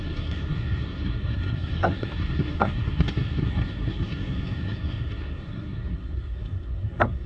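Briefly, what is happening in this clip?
Fireworks going off from the skyscraper overhead in a continuous dense rumble and crackle.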